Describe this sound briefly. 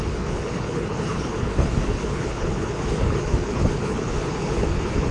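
Heat pump outdoor unit running in heating mode, its compressor and fan making a steady low running noise.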